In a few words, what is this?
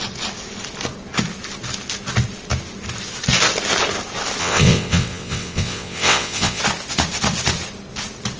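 plastic wrap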